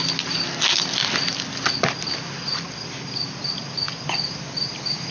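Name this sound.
insect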